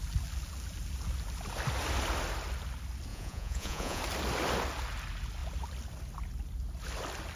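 Wind rumbling on the microphone, with small waves washing against the shore in three swells of splashing, about every two and a half seconds.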